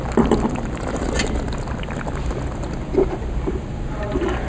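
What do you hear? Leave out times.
A wine taster sipping red wine and working it around his mouth: a few faint slurps and mouth sounds over a steady low hum.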